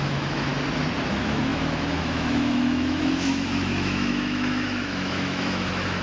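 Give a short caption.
A modern single-decker bus's diesel engine pulling away close by, its pitch rising as it accelerates.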